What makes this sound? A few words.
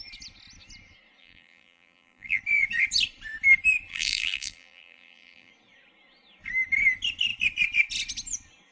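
bird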